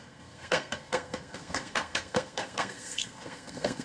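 A quick, irregular run of light clicks and taps, about three or four a second.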